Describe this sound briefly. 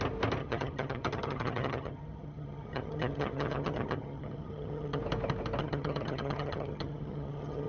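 Kubota SVL75 compact track loader's diesel engine running, with rapid runs of metallic clanking and rattling from the track and undercarriage as the track is rocked back and forth to seat it on the sprocket.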